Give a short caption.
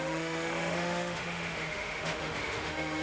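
Porsche 997 GT3 Cup race car's flat-six engine, heard from the cockpit, pulling hard through the gears. Its pitch climbs and drops back at each upshift.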